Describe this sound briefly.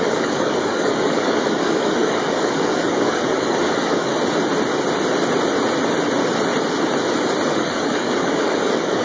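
River water pouring over a low dam spillway: a steady, loud rush of falling, churning water that does not change.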